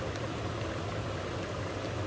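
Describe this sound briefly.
A steady low motor hum with kimchi and tuna cooking in a nonstick frying pan, stirred now and then with a wooden spatula, with a faint tick or two from the spatula on the pan.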